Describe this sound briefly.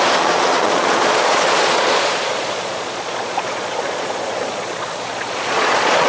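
Ocean waves washing in.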